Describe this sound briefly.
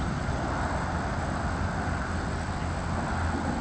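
Steady outdoor field ambience: a continuous high-pitched whine over a low rumble and even hiss.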